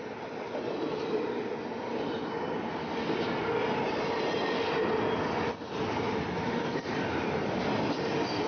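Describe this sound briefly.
Double-stack intermodal well cars of a fast freight train rolling past at speed.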